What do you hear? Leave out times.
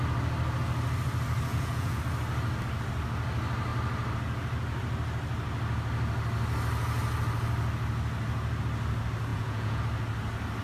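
Mercedes-Benz Citaro C2 city bus heard from inside the passenger saloon while it cruises: a steady low engine and drivetrain drone under road and tyre noise from the wet road, with a few brief hissing swells.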